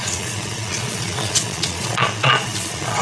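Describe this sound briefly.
Wire whisk stirring gram-flour batter and clinking against the side of a ceramic bowl.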